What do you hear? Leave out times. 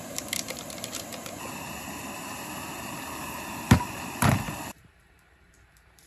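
Canister gas stove burning steadily under a small pot of water at a rolling boil, with scattered clicks.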